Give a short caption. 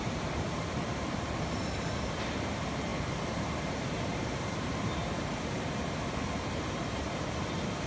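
Steady, loud machinery noise of a bottling plant.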